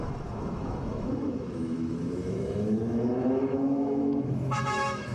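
Motorcycle riding in heavy traffic among trucks: a steady engine and road rumble, with an engine note rising in pitch through the middle as it accelerates. A vehicle horn sounds once, briefly, near the end.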